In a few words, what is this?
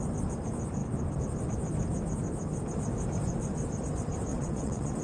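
cricket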